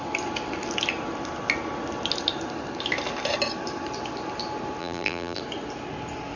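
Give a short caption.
Breadcrumb-coated bread rolls frying in hot oil in a steel pan: a steady sizzle with frequent crackles and pops, and a few clinks of a metal turner against the pan.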